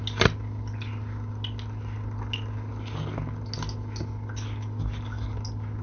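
Tarot cards being handled on a table: a sharp tap about half a second in, then faint rustles and small clicks, over a steady low hum.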